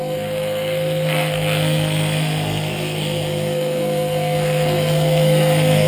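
Blade 450X electric RC helicopter flying, a steady motor-and-rotor whine with a lower hum, growing louder as it comes closer.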